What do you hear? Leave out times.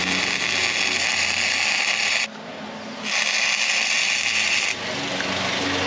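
Wire-feed welder arc crackling and sizzling as it lays beads on steel square tubing.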